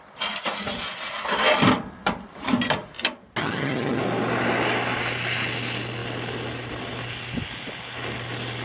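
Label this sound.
welding torch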